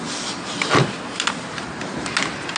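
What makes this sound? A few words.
ambience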